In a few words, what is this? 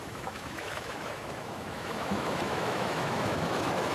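waves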